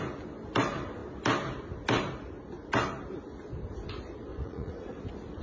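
Heavy cleaver chopping meat on a thick round wooden block: five hard strokes about two-thirds of a second apart, then a lighter knock about four seconds in.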